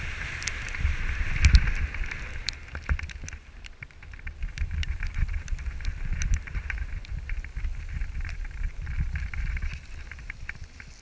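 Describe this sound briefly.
Mountain bike descending a dirt and gravel trail, heard from a helmet camera: a low wind rumble on the microphone with tyre noise and many small clicks and rattles from the bike over rough ground.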